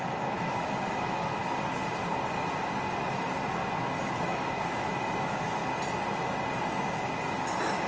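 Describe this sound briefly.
A glassblowing hot shop's gas burners and blowers running with a steady rushing noise and a faint high whistle.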